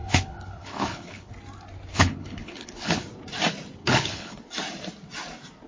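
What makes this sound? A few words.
knocking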